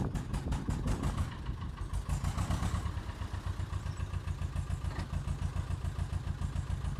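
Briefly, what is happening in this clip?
Ursus C-330 tractor's two-cylinder diesel engine running with a steady, even beat as the tractor pulls away.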